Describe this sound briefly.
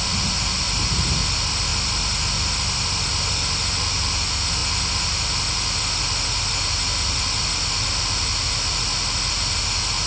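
Steady white-noise hiss from a GhostTube spirit-box app.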